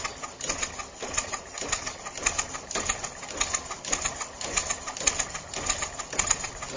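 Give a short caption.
Yamaha Jupiter single-cylinder four-stroke engine being cranked over with its spark plug removed, turning freely in a fast run of even pulses. This is a check that oil now reaches the cylinder head after a blocked oil passage was cleared.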